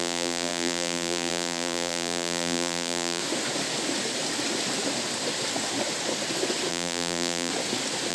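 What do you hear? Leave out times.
Flowing river water rushing steadily, an even constant noise.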